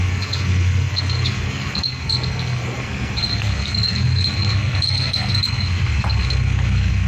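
Steady low hum with a faint, repeated high-pitched chirping over it, and a couple of soft clicks.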